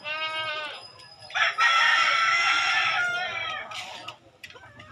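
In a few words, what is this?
rooster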